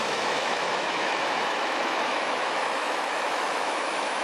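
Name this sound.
train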